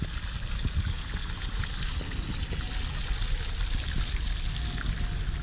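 Fountain jets arcing into a pool, a steady rush and splash of falling water.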